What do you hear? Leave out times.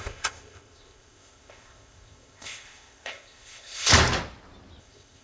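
A door being handled.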